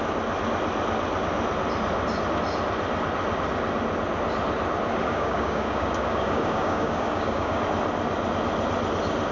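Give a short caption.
Diesel train engines running steadily at a station, a continuous mechanical drone with steady tones in it, growing gradually louder.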